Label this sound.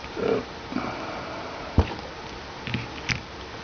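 clicks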